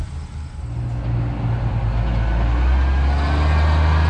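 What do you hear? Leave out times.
Heavy diesel farm machinery running: a John Deere tractor hauling a litter spreader, and a John Deere 644K wheel loader's engine.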